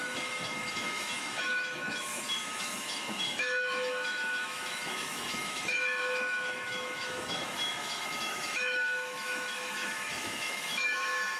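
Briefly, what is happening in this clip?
Black River and Western steam locomotive No. 60 hissing steam continuously.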